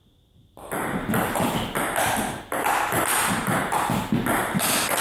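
Table tennis rally: a celluloid ball clicking off bats and the table in quick succession, starting about a second in and running until just before the end.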